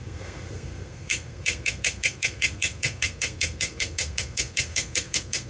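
Quick, even tapping of a thin paintbrush against a blending brush's handle, about five taps a second, starting about a second in, to shake water droplets off the brush onto the card.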